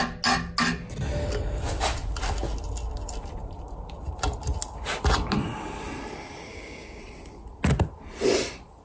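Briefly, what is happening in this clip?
A screwdriver clinking, tapping and scraping against the metal of a Kawasaki KX250 swingarm's pivot bore while the bearings are pried at, in scattered sharp knocks.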